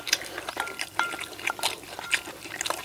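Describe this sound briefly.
Wet chewing and slurping with spoons and chopsticks clicking against stainless-steel bowls. A few strikes leave a brief metallic ring.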